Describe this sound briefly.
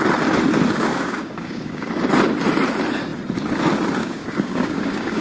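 Skis carving and scraping over groomed piste snow.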